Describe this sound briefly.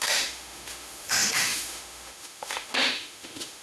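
Hand tools and parts of a Stihl 028 AV chainsaw clicking, tapping and clinking on a workbench as the saw is taken apart: irregular small knocks.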